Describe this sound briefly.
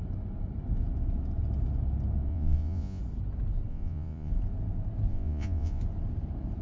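SsangYong Rexton Sports Khan pickup, with its diesel engine, driving slowly over an off-road course: a continuous low engine and drivetrain rumble whose pitch rises and falls gently, with a few sharp knocks from time to time.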